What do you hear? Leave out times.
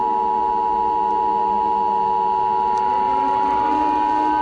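Emergency Alert System attention signal: a loud, steady two-tone beep (about 853 and 960 Hz) that cuts in sharply a moment in, over a low steady drone.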